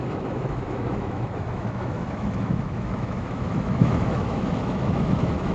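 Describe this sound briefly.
Heavy rain drumming on a car's roof and windscreen, heard from inside the moving car over the steady rumble of the car on the road.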